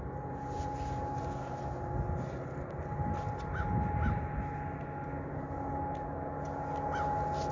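A crow cawing a few times, the calls coming in pairs, over a steady low droning hum.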